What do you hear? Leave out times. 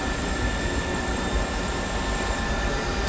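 Red high-speed electric train rolling past the platform at low speed: a steady rumble of wheels on rails, with a faint steady whine above it.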